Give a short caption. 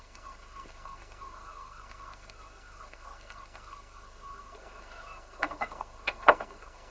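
A flock of birds calling faintly and continuously in a dense chatter.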